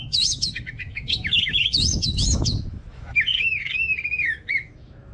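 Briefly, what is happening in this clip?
Orange-headed thrush singing.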